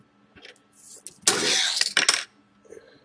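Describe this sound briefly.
Handling noise of objects being moved on a table: a few light clicks.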